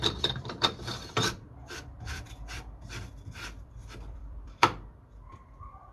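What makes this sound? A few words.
pouring liquid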